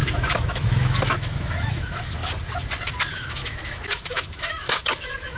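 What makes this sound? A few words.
vehicle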